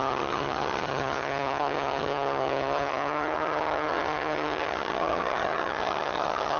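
Engines of production saloon racing cars, a BMW M3 among them, approaching on a wet track. Several engine notes overlap, each rising and falling in pitch as the cars accelerate and lift.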